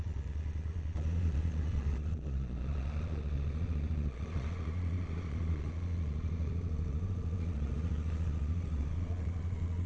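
Honda Africa Twin's parallel-twin engine running at low road speed, a steady, rapid low beat of firing pulses heard from on the bike, briefly louder about one and a half seconds in.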